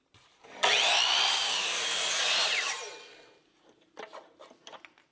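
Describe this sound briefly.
Electric miter saw cutting an angle through a 2x4: after a few light knocks of the board being set in place.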